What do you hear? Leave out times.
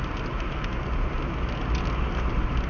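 Car driving on a highway: a steady low rumble of engine and tyre noise.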